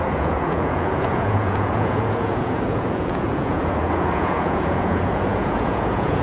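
Steady outdoor city noise, mostly the low rumble of street traffic.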